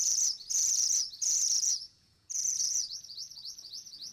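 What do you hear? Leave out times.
Mantenan gunung merah (a red minivet) singing: groups of short, loud, high notes alternate with fast rolling trills ('ngerol'), the pattern repeating over and over.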